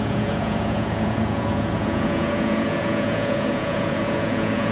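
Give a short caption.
Claas Jaguar 960 forage harvester and an accompanying tractor running steadily under load while chopping green crop.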